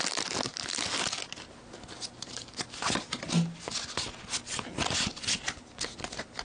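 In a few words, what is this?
card pack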